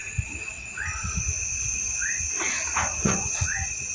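Insects trilling steadily at two high pitches, with a short rising chirp repeating every second or so. A brief spell of rustling and light knocks comes a little after the middle as the plastic pipe is handled.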